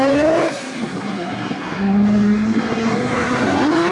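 Race car engine at full throttle, its pitch climbing for under a second and then easing off, then climbing again in one long pull from about two seconds in until it breaks off near the end.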